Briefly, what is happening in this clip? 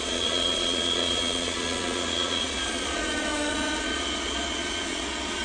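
Electric meat slicer running, its motor giving a steady hum with a high whine as the spinning blade cuts a ribeye into thin strips.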